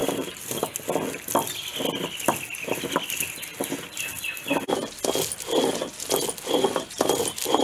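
Stone roller of an ammikal being rolled back and forth over the stone slab, grinding spice paste in a steady rhythm of rasping strokes, two to three a second, with a short lull about halfway through. A bird chirps faintly, a falling run of notes early on and short calls later.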